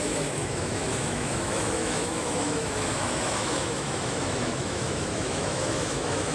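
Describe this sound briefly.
Dirt late model race cars' V8 engines running hard around a dirt oval, with several cars passing at once. The engine noise is loud and steady and never lets up.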